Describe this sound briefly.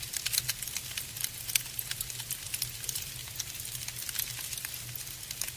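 Dense, irregular soft crackling over a low steady hum.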